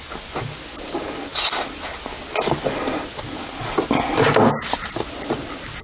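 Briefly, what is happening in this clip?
Soft silicone rubber shell of a nightlight being flexed and pulled off its glued inner base by hand: scattered rubbing and small clicks as the glue joint gives way.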